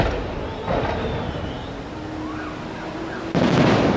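Fireworks going off: a loud bang at the start, a softer one about a second in, then a loud cluster of quick bangs near the end.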